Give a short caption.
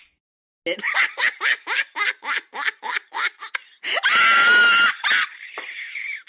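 High-pitched giggling laughter in a quick run of short bursts.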